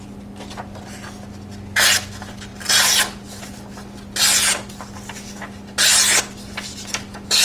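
Sharp TRM Atlas folding knife slicing through sheets of printer paper: five quick slicing cuts, each a short papery hiss, spaced about a second and a half apart, the first about one and a half seconds in.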